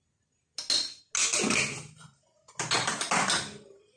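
Clicks and clatter of spice jars and containers being handled and set down on a kitchen counter, in three or four short bursts after about a second of quiet.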